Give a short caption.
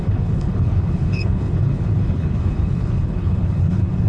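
Steady low road and engine rumble inside the cabin of a taxi driving through city traffic.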